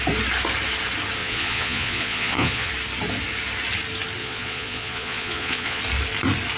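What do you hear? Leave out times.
Flour-dredged chicken livers sizzling in oil in a non-stick frying pan.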